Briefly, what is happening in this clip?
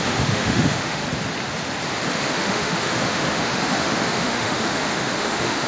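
Steady, loud roar of a large waterfall and its churning rapids in heavy flow.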